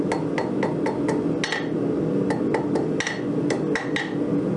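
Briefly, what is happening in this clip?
Hand hammer striking red-hot steel on an anvil while curling the tip of a hook: a run of light, quick taps.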